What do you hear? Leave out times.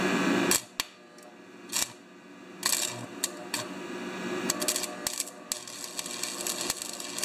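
AC stick welding with a 6013 rod at about 95 to 100 amps: a few short crackling bursts as the arc is struck.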